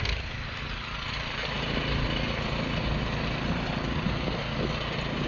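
Troy-Bilt Storm 2410 two-stage snowblower's single-cylinder PowerMore engine running steadily while it clears deep snow; it gets a little louder about one and a half seconds in.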